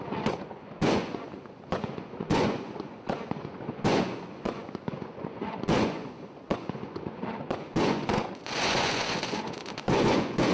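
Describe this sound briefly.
A 19-shot, 1.25-inch firework cake firing.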